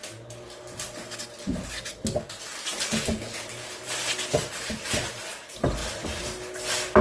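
A knife cutting a raw potato held over a stainless steel pot, making small scattered clicks and scrapes as pieces are cut off. Near the end come two loud knocks on the metal pot, about a third of a second apart.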